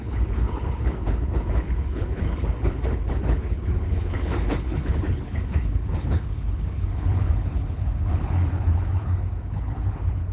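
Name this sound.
subway train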